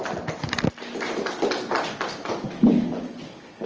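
Scattered taps and knocks, irregular and several a second, with a louder dull thud near the end.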